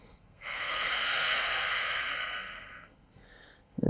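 A man breathing audibly through a held yoga stretch: a short, faint breath ends just after the start, then a longer, louder one of about two and a half seconds follows. This is the final breath before the pose is released.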